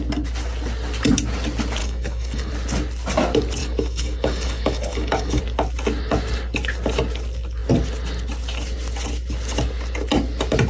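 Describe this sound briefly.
Scattered clicks and light knocks of gloved hands handling an old round Honeywell T87F thermostat, turning its dial and working its cover off, two of them sharper than the rest. A steady low hum runs underneath.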